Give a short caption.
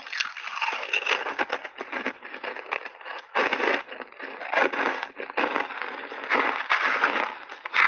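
Close-up crunching and chewing of big mouthfuls of purple shaved ice coated in milk powder: a dense run of crackling crunches, picked up by a clip-on microphone.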